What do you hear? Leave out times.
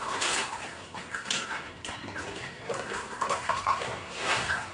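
Plastic snack packets crinkling and rustling as several people open and handle them, with crunchy snacks being chewed. The crackling is dense and irregular.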